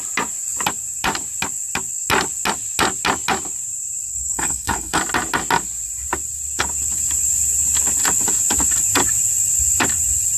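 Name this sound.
wood chopping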